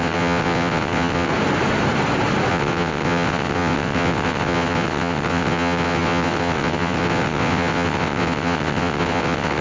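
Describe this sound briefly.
Creek water pouring over a wide, stepped rock-ledge waterfall and rushing through the whitewater below, a steady, even rush.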